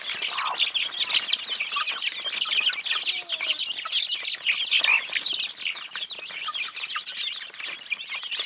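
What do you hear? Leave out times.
Chickens clucking, with dense high chirping over it.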